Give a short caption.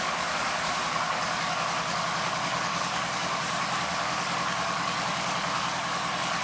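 2012 Harley-Davidson Road King's 103-cubic-inch V-twin engine idling steadily, with an even rhythm of firing pulses through its exhaust.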